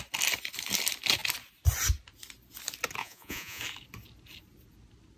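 Rustling and crinkling of small packaging as a tumbled rainbow moonstone is unwrapped and handled, with one heavier thump about two seconds in. The rustling dies away after about four and a half seconds.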